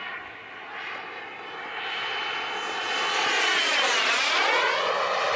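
Small model jet turbine (Wren 54 Mk4) in a yellow RC F-16, its high whine growing louder as the jet approaches and loudest about two-thirds of the way in as it flies past low.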